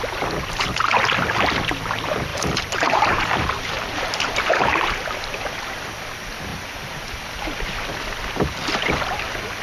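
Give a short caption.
Kayak paddle strokes in calm river water.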